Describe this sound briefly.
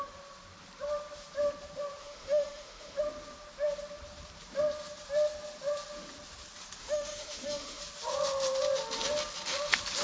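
Deer hounds baying on a running deer.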